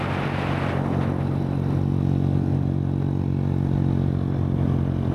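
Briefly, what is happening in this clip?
A motorcycle engine running steadily at cruising speed, heard from the bike itself with road and wind noise.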